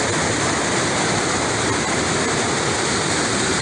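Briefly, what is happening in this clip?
Creek water rushing steadily over a low concrete dam and down a rocky run of whitewater.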